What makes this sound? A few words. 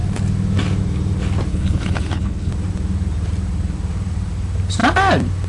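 chewing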